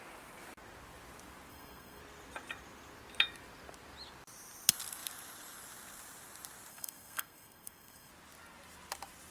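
Cooking utensils knocking and clinking against cookware now and then: about seven sharp, irregularly spaced knocks, the loudest about three and a half and five seconds in, over steady background noise.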